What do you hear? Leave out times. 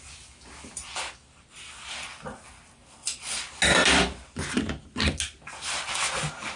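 Soft rustling and light clicks of grooming tools being handled around a dog's paw.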